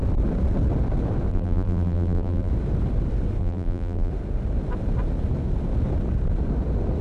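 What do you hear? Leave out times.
Wind noise buffeting the microphone of a helmet camera on a motorcycle riding at speed, with the bike's running sound underneath.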